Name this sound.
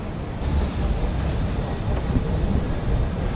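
train station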